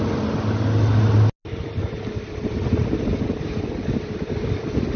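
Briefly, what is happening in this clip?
Twin outboard motors of a speedboat running steadily at speed, with water rushing in the wake and wind on the microphone.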